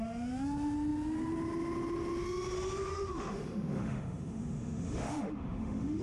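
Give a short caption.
Whine of a 5-inch FPV quadcopter's four brushless motors (iFlight Xing 2450kv) spinning HQProp Ethix S5 props, with wind rushing over the onboard microphone.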